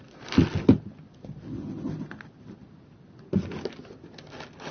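Tepojal (pumice gravel) clicking and crunching as the stones are settled into a small plastic pot, in a few scattered bursts about half a second in and again around three and a half seconds in.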